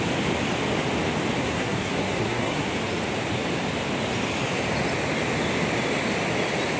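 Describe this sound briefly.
Steady rushing of the Sava Bohinjka river in flood after heavy rain, fast, high water that has broken out of its riverbed.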